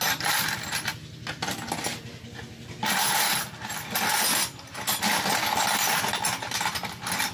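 Light metallic clinking and rattling as the cutting tool is loosened and taken off a metal lathe's tool post, in several short clusters of clicks.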